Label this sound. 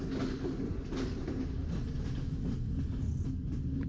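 train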